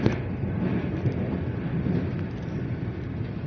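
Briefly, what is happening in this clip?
Steady running noise heard from inside an electric commuter train moving at speed: a constant low rumble of wheels on rail.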